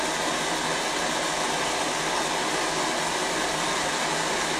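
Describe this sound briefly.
Steady hum and hiss of a running fan, even throughout, with a couple of faint ticks.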